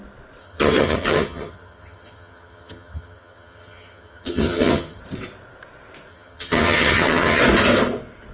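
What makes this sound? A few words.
stove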